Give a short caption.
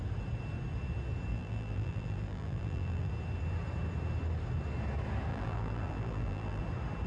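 City street ambience.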